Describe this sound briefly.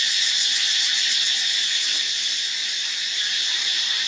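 Insects chirring in a steady, high-pitched chorus that holds unbroken throughout.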